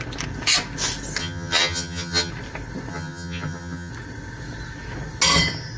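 Kitchen clatter: a few sharp knocks and clacks of pots and utensils, the loudest near the end.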